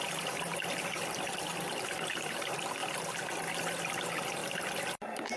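Small stone-lined garden stream trickling over stones, a faint steady water sound dotted with tiny splashes. It cuts off abruptly about four and a half seconds in, and a couple of faint clicks follow.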